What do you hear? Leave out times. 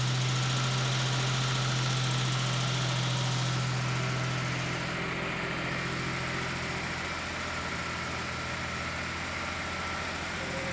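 Homemade generator set driven by a car engine, running steadily with no load on it, a strong even hum.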